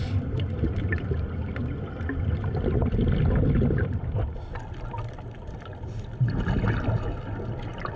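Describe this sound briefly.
Water gurgling and sloshing over a steady low rumble, broken by about half a dozen short bursts of hiss.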